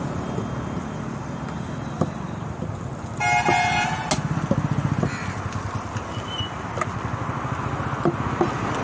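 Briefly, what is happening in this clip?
Meat cleaver chopping mutton on a wooden tree-trunk block.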